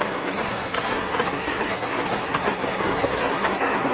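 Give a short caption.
Southern Pacific freight train passing close by: steady clatter of freight-car wheels over the rails.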